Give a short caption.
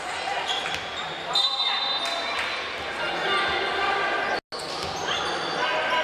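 Live basketball game sound in a large echoing gym: people's voices calling out and chattering, with a basketball bouncing on the hardwood court.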